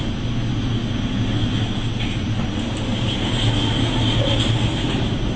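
Steady low drone under a wash of wind and sea noise, heard from inside a ship's bridge as the bow meets heavy storm waves.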